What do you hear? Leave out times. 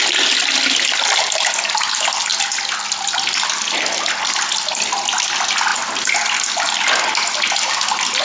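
Water running from the metal spouts of a stone lobby fountain and splashing into the shallow water of its basin, a steady splashing trickle.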